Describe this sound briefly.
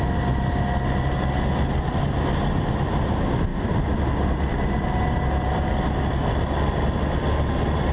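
BMW K1200R inline-four motorcycle riding at a steady cruise, its engine whine rising and falling slowly with speed under a loud, steady rush of wind and road noise.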